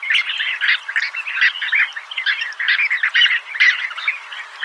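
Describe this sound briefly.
A flock of birds calling all at once, a dense unbroken chatter of short overlapping calls, swelling louder in places.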